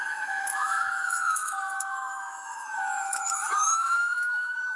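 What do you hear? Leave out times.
Police car sirens wailing, with more than one siren sweeping up and down across each other.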